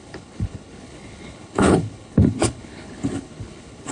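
A few soft knocks and rubbing sounds from a small diecast model plane and the phone filming it being handled, the loudest a short knock about two and a half seconds in.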